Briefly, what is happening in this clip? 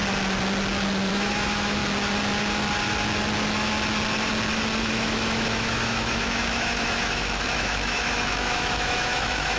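The twin 100cc two-stroke engines of a B-Stock enduro laydown kart running hard at high revs, loud and close.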